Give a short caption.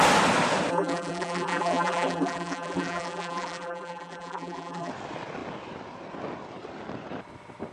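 Fighter jet engines running at high power on a carrier deck, with a steady high whine.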